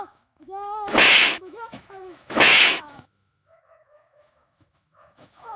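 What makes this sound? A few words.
impact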